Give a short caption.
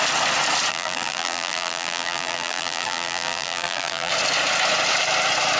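Simplicity Legacy garden tractor's engine running steadily under load while its rear PTO-driven rotary tiller churns through garden soil.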